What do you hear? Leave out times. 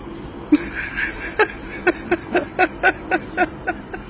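A puppy yipping.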